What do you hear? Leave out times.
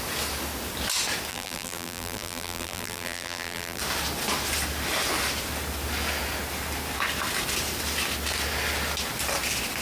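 Manual-therapy traction belt being adjusted and shortened: buckle clinks and clicks with strap handling.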